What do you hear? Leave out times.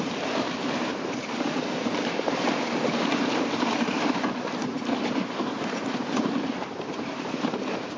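Dog sled moving over packed snow behind a running team of huskies: a steady scraping hiss of the sled runners and the dogs' paws on the snow.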